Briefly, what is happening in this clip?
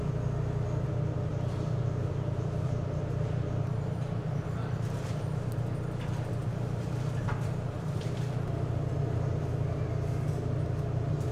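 A steady low mechanical hum that sets in suddenly and holds unchanged, with a few faint clicks.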